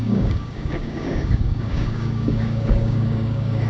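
A steady low hum with faint, irregular rustles and small bumps on top.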